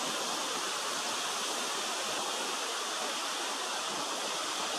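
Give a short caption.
A steady, even rushing hiss of outdoor ambience, unchanging throughout, with no distinct events.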